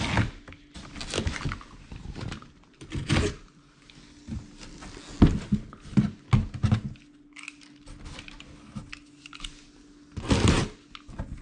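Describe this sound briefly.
Cardboard shipping box being opened by hand: flaps pushed and folded back with irregular scrapes, tearing and thumps.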